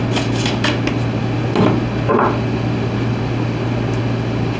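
Small clicks and taps of a spice bottle's lid being worked open, with a sharper click a little under two seconds in and a short rustle just after, over a steady low hum.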